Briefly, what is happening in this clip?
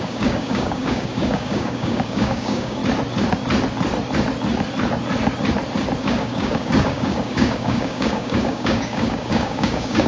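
Treadmill running at speed.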